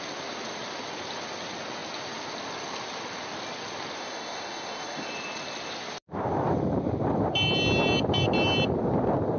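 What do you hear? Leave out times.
Heavy rain falling steadily and evenly on roofs and a wet yard, water streaming off the eaves, cut in between two stretches of wind buffeting the microphone at the seashore.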